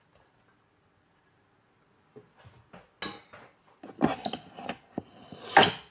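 Kitchen clatter: a plate and utensil knocking against a stainless steel pot as chopped onion and garlic are tipped in. It is quiet at first, then a run of sharp knocks begins about two seconds in, the loudest near the end.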